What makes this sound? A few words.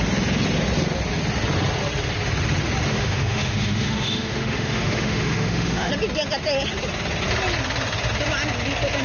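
street traffic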